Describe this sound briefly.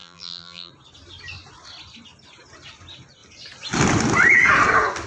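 Feral pigeons' wings clattering and fluttering in short, scattered flurries as the flock lifts off and resettles.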